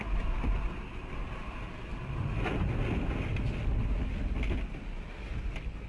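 Low, steady rumble of a moving vehicle, with a few brief knocks and a louder stretch about halfway through.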